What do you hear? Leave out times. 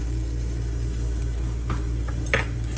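Steady low appliance hum, with a few short light clicks.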